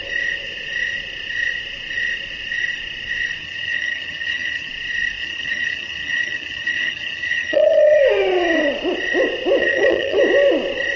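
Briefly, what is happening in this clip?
An owl calling.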